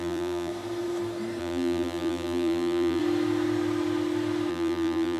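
The two vacuum motors of an Ashbys 250 psi Enforcer carpet cleaning machine switching on one after the other: the first spins up at once and the second about one and a half seconds in, each adding its own whine over a steady rush of air. They then run steadily, with the exhaust silencer fitted, drawing dry air through to dry the motors out after cleaning.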